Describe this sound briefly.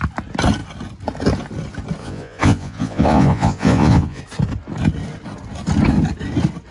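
Hand digging in a trench: a long-handled digging tool chopping and scraping into earth and stones in an irregular series of strikes and scrapes.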